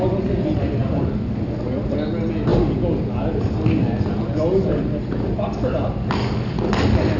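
Indistinct voices of hockey players calling out in a large rink during play. A sharp knock comes about two and a half seconds in, and two louder, noisier hits come near the end.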